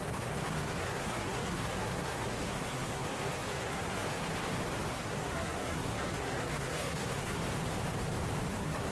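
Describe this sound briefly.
Loud, steady rushing noise with no distinct events, swelling and easing slowly.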